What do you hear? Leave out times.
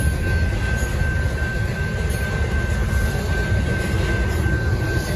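Double-stack intermodal freight train's loaded well cars rolling past a grade crossing: a loud, steady rumble of steel wheels on rail. A thin, steady high-pitched tone runs through it, with a few faint clicks.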